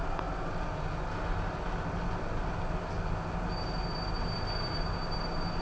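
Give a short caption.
Steady rumble and hum of a lift car travelling.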